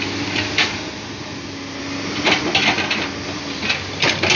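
Komatsu PC200 hydraulic excavator's diesel engine running steadily as its bucket digs into rocky ore. Clatters of stones and scraping from the bucket come about a second in, around two and a half to three seconds in, and again near the end.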